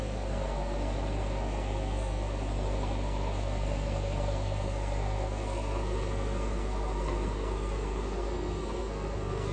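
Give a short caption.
Diesel engines of a JCB 3DX backhoe loader and a Massey Ferguson 1035 tractor running steadily at low revs, with a deep hum.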